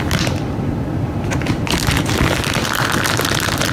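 Clear plastic packaging around a wax melt crinkling as it is pulled open by hand. There is one sharp crackle just after the start, then dense crinkling from about halfway on.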